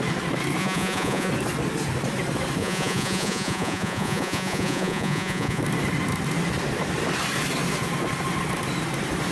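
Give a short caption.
Small motorcycle engine running steadily while riding, heard from the rider's seat, under a constant rushing noise.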